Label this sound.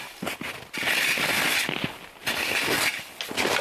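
snow shovel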